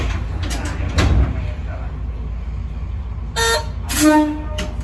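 Diesel railcar's horn sounding twice, heard from inside the cab: a short toot, then a longer, louder one. Under it runs the low rumble of the railcar under way, with a few knocks early on.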